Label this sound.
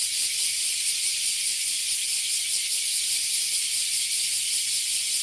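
cicada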